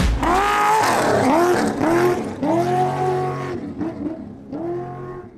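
Off-road race truck engines revving, the pitch rising and falling several times, with a deep rumble that stops about half a second in. The sound fades out near the end.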